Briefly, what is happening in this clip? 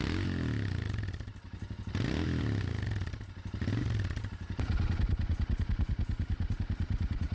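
Royal Enfield Interceptor 650's 648 cc parallel-twin engine heard through its stock chrome silencers.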